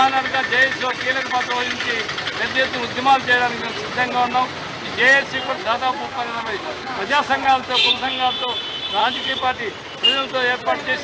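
A man speaking Telugu into a handheld microphone in a steady run of phrases with brief pauses.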